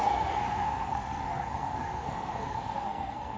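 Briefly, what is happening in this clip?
JR Kyushu 883 series 'Sonic' limited-express electric train passing through the station.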